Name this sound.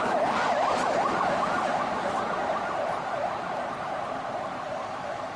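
vehicle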